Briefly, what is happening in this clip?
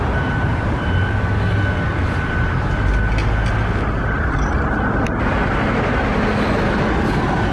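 City street traffic: cars going by with a steady rumble, with a faint steady high whine through much of it.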